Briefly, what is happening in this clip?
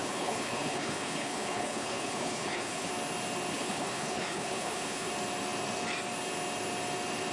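Cam grinding machine running steadily with coolant flowing.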